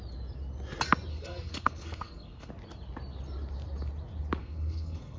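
Scattered sharp taps of footsteps and a tennis ball bounced on a hard court, over a low steady background rumble, with a few bird chirps.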